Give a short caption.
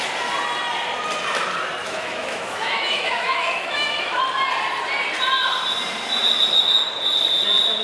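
Roller derby referee whistles.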